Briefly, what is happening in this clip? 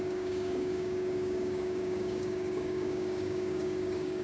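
Loud, steady machine hum at a constant pitch with a few higher overtones, over a dense noisy wash; it does not change at all.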